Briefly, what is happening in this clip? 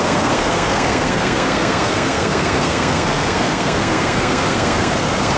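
Floodwater rushing through rapids and breaking against bridge piers: a steady wash of white-water noise from a river running high after a heavy rainstorm.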